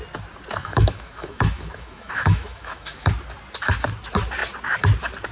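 Basketball being dribbled on an outdoor hard court: about eight sharp bounces at an uneven pace, roughly one every second or less, with fainter clicks between them.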